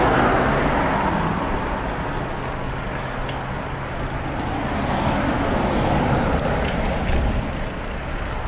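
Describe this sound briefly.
Road traffic passing close by: a steady low rumble.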